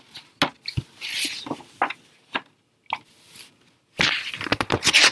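Pages of a picture book being turned and handled: scattered light clicks and soft paper swishes, then a louder stretch of paper rustling and crinkling that starts with a sharp snap about three and a half seconds in.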